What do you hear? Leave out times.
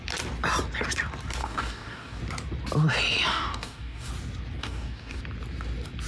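Paper sticker sheet crinkling and crackling in the hands as stickers are peeled off.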